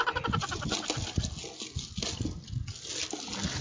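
Plastic gift wrapping and a cardboard box being handled, with irregular crinkling and rustling.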